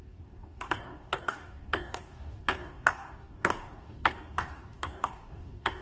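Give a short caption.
Table tennis rally.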